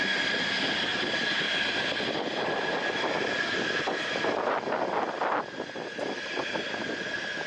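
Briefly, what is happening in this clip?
F/A-18 Hornet jet engines (twin General Electric F404 turbofans) running on the ground: a steady turbine whine over a loud rushing noise.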